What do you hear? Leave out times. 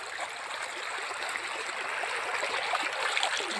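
Shallow river running steadily over gravel, a continuous rushing of water.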